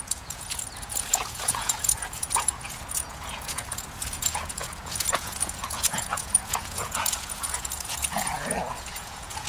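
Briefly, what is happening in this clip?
A Dalmatian and a brown dog play-fighting on a gravel path: paws scuffling and scraping on the grit.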